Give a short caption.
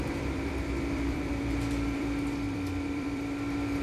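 Inside a Volvo B12BLE diesel city bus under way: the engine and drivetrain running with road rumble, the engine note shifting as the bus changes speed.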